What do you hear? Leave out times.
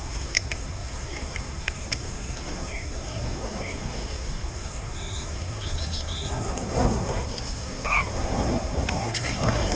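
Steady low rumble of wind on the microphone, with small birds chirping now and then.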